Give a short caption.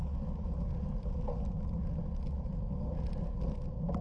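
A bicycle being ridden fast over rough off-road ground: a steady rumble of wind on the microphone and tyres on the surface, with short rattles and knocks from the bike now and then.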